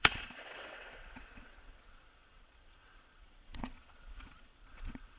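A single shotgun shot: a sharp crack about a third of a second in, its echo dying away over about a second. A few soft knocks follow later.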